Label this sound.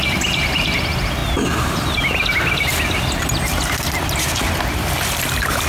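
ambience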